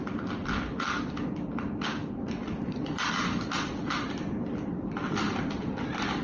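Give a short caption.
Plastic Rubik's Cube being turned quickly by hand, its layers clicking and clacking irregularly in quick runs with short pauses, over a steady low hum.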